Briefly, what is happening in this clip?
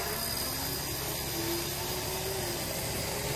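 4x4 engine revving up and down as an off-road vehicle struggles in deep mud.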